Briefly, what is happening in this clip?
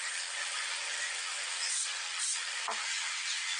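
Light wooden clicks and knocks mixed with short scraping, brushing sounds as loose pine slats are set down and pushed into place on a wooden chair frame.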